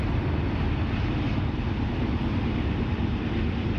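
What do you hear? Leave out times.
Diesel locomotives of a CSX freight train running in a steady low rumble as the train approaches.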